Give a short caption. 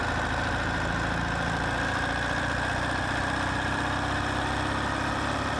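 Sidecar motorcycle engine running steadily, its pitch rising and falling with the throttle.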